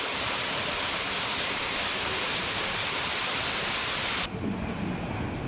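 A steady rushing hiss of noise that cuts off abruptly about four seconds in, leaving a quieter background.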